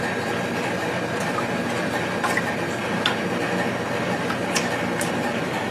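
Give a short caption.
Steady hum of kitchen machinery with a few light clicks and ticks scattered through it.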